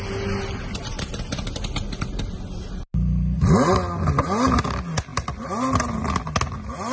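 A McLaren running through a tunnel, heard from a following car. After a sudden cut, a McLaren 720S's twin-turbo V8 is revved in short blips about once a second. Each blip rises and falls in pitch, with sharp crackles throughout.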